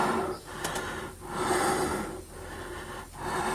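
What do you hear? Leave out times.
A person breathing audibly close to the microphone, about five breaths in a row with short gaps between.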